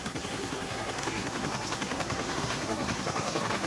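Helicopter rotor chop, a steady rapid beat of even pulses.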